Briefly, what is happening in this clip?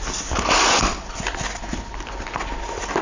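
Cardboard parcel box being torn open by hand: flaps and cardboard scraping and rustling.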